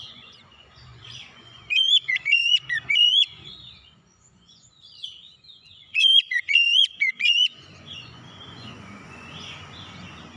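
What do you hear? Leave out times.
Oriental magpie-robin giving loud, shrill whistled calls.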